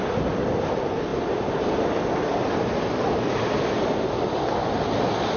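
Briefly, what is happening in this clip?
Rough storm sea with heavy wind buffeting the microphone: a dense, steady rush of surf and wind.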